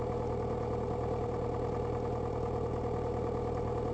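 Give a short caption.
Beechcraft Sundowner's four-cylinder Lycoming engine and propeller running steadily at low taxi power, heard from inside the cockpit as the plane lines up on the runway before takeoff.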